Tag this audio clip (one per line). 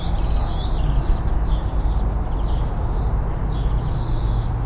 field
sheep